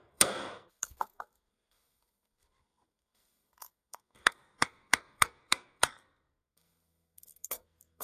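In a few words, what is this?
power drill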